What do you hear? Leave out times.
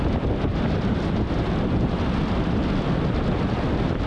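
Steady road and wind noise of a car driving on a freeway, with wind rushing over the microphone.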